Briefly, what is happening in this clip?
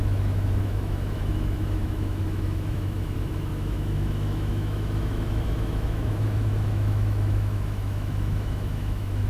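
Touring motorcycle engine running under way, with wind rumble on the bike-mounted microphone.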